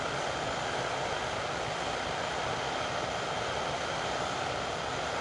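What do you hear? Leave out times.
English Electric Lightning's twin Rolls-Royce Avon turbojets running steadily on a ground run: an even jet rush with a thin high whine over it, holding one setting throughout.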